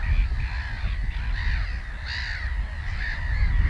Terschelling, West aan Zee, meeuwenkolonie
5 July 2021, 22:09